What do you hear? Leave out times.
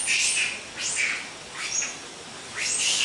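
Birds calling in the canopy.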